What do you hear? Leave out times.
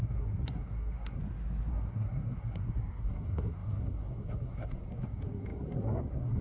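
Wind buffeting the microphone in a heavy low rumble. Scattered sharp taps come through it from the roundnet ball being hit and bouncing off the net during a rally.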